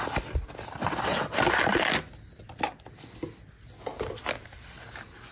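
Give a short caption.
A small cardboard product box being opened and unpacked by hand: its flaps pulled open, cardboard scraping and rustling against the contents.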